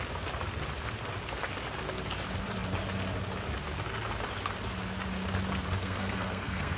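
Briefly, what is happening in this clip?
Outdoor ambience.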